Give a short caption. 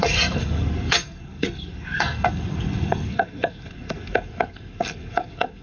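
Cleaver knocking on a thick wooden chopping block: a few scattered knocks.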